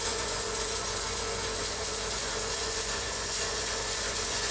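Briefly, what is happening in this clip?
Electric arc welding on a steel tube frame. A few light metal knocks come first.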